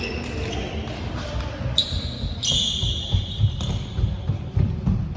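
Gym sounds between volleyball rallies: a ball bouncing on the hardwood floor, high squeaks about a third of the way in and again from about halfway, and players' voices echoing in the hall.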